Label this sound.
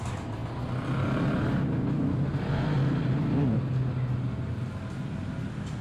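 motor vehicle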